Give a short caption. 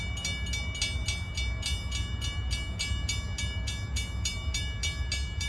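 Railroad crossing warning bell ringing steadily and rapidly at an activated crossing, with a low rumble underneath.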